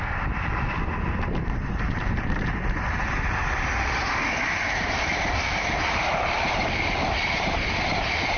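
Train passing at speed on the East Coast Main Line: a steady rush of wheel and rail noise that grows louder and brighter from about three and a half seconds in, with wind buffeting the microphone.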